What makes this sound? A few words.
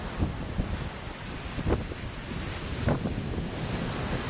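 ocean waves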